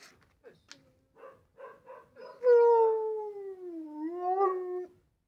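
Siberian husky giving a few short whining calls, then one long howl about two and a half seconds in that slides slowly down in pitch and lifts a little just before it stops, lasting about two and a half seconds.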